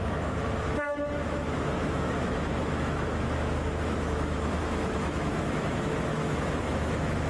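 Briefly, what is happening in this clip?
Class 43 HST diesel power car engines running under power as the train pulls out, with the Mk3 coaches rumbling past over the track.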